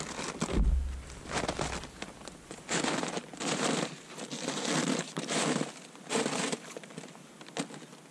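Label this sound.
footsteps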